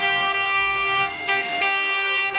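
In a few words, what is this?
passenger train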